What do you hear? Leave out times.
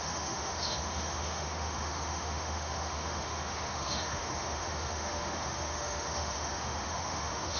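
Steady outdoor background noise, a constant rushing wash.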